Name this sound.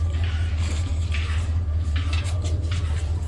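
rumble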